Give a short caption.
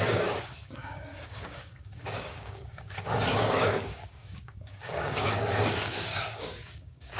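Wooden spoon stirring wet granulated sugar in an aluminium pot.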